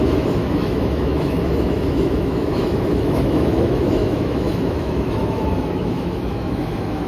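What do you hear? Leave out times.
Market-Frankford Line subway train pulling out of an underground station.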